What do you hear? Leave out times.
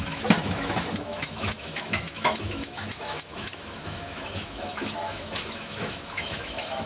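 Butter sizzling in a small saucepan.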